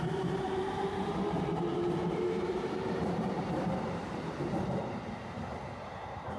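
Tsukuba Express electric train pulling out of the station and picking up speed along the platform: its drive gives a whine that rises in pitch over the running noise and wheel clatter. The sound fades near the end as the last car leaves the platform.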